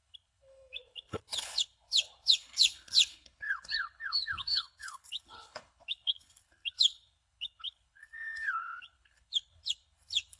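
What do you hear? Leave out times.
Chicken chicks peeping in quick runs of short, high peeps, with a few lower, longer calls that slide down in pitch.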